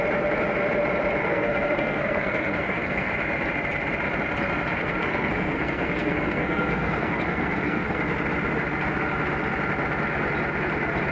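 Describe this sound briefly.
ICHI N-50 rice polishing machine running steadily under load, rice passing through it and its flat-belt drive and pulley spinning, with an even, unchanging running sound.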